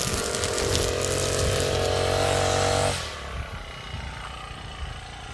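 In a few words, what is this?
brush cutter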